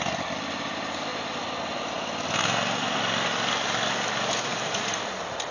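Max IV 6x6 amphibious ATV's engine running faintly as it drives off through mud, with a low hum under a steady hiss. The engine grows louder about two and a half seconds in.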